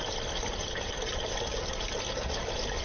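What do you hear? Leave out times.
Diesel fuel pouring through a mesh-strainer funnel into a tractor's fuel tank.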